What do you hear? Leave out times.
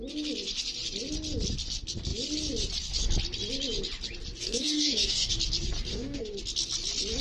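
A flock of European goldfinches and siskins twittering and chattering without a break.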